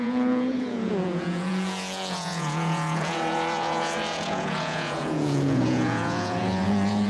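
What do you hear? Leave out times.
Several Alfa Romeo and Fiat saloon racing cars' engines running hard as they pass through the corners, their pitch climbing and dropping again and again with acceleration, gear changes and braking.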